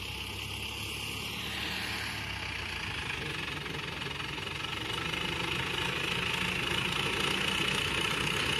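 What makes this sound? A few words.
tractor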